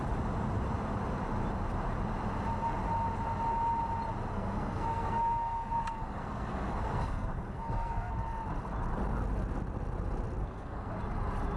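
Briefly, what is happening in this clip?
Cessna 172 cockpit noise on a gusty crosswind landing: a loud, steady rumble of the engine and the air rushing past.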